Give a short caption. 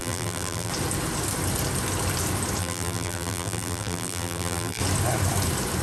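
Spinach cooking in its own released juices in a frying pan, a steady sizzle throughout.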